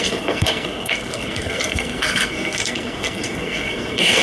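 Shredded red cabbage, wet with grape vinegar, lemon and salt, rustling and squishing as it is scooped by hand into a glass jar, with scattered light clicks and a louder rustle about four seconds in.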